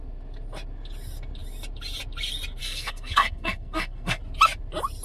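Yorkshire terrier whining and yipping in short, quick bursts that come faster and closer together in the second half: an over-excited, agitated small dog.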